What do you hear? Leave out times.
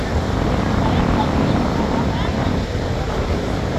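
Steady beach ambience: a continuous rush of wind on the microphone and surf, with faint voices of people nearby.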